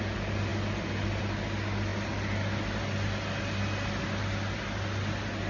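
Steady low hum with an even, fan-like hiss from running aquarium equipment.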